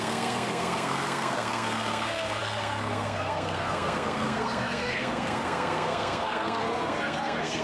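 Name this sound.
pickup truck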